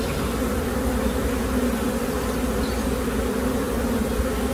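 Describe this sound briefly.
Honeybees buzzing: a steady, even hum of many bees from a captured swarm, on a frame covered in bees and around the open hive.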